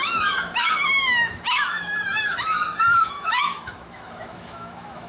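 A litter of American bully puppies whining and yipping, many high, sliding cries overlapping one another, which stop about four seconds in.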